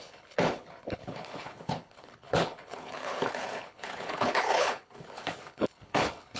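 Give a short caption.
Foam radio-controlled model aeroplane cracking and crunching under stiletto heels stamping on it: a long irregular run of sharp cracks and snaps.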